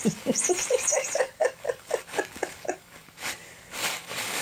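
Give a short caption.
Bubble wrap crinkling and rustling under a cat's paws.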